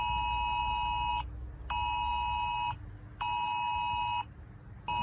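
UK Emergency Alert attention tone sounding from a smartphone: a loud two-tone alarm (the standard 853 and 960 Hz pair) blaring in an on-off rhythm of a long blast of about two seconds, then two one-second blasts with half-second gaps, and a brief blast near the end.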